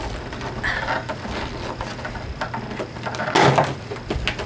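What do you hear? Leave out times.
Scattered sharp clicks and taps of a plastic advent-calendar box being handled as one of its small doors is opened, a few separate clicks with quiet between them.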